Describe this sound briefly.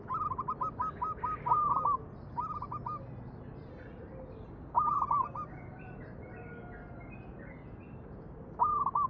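Zebra dove (perkutut) cooing.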